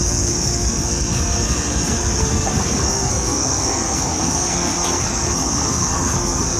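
A steady, high-pitched chorus of insects, with a low, steady rumble underneath.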